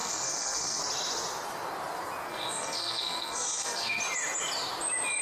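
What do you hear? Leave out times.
Several birds chirping and trilling over a steady background noise.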